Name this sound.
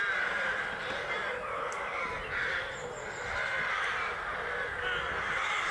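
bird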